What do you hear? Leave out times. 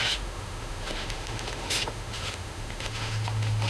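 Small precision scissors cutting through white paper in a string of short, irregular snips, with light paper rustling as the sheet is turned.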